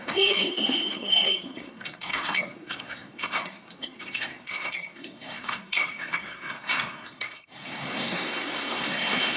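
A metal spoon stirring a thin mixture in a small glass bowl, clinking and ringing against the glass many times in quick, uneven strokes. About seven and a half seconds in it gives way to a steady sizzle of sauce bubbling in a nonstick frying pan.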